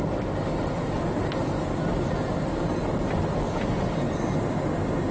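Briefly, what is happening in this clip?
Steady rumble of a car driving along a road, heard from inside: engine and tyre noise.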